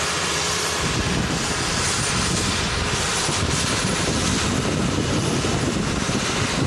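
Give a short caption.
Diesel engines of farm tractors and a wheel loader running under load on a maize silage clamp, a trailer unloading chopped corn.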